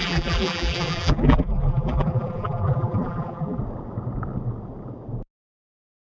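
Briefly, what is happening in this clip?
Wind buffeting the microphone and sea water splashing against a kayak hull as a hooked blacktip shark thrashes alongside.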